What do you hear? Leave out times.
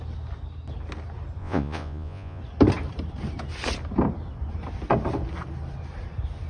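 Marine-fabric sail cover being handled as it is fitted: a handful of short rustles and knocks.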